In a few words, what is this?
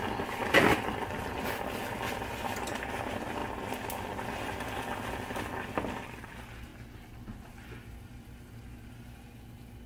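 boiling pot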